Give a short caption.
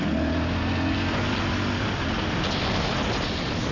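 Sport ATV engine running under throttle while riding over sand, heard from on board.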